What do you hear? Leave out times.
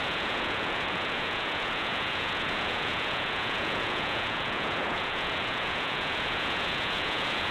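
Loud, steady rush of airflow over the microphone of a small camera riding on a slope glider in flight.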